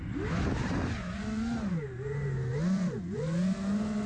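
5-inch FPV quadcopter's brushless motors and propellers whining, the pitch dropping and climbing several times as the throttle is worked through a manoeuvre, with a rush of wind about a second in.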